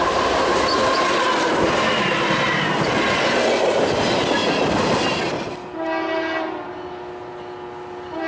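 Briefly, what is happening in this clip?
CSX freight train passing close, its boxcars rumbling with wheels clattering and a thin squeal on the rails.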